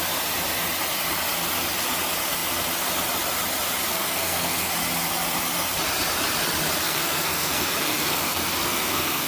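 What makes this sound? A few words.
pressure washer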